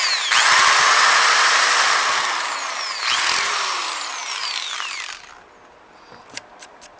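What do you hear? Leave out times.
Electric drill starting suddenly and boring a hole through the front panel of a Cobra 2000 GTL CB radio, its motor pitch sagging and recovering as it cuts.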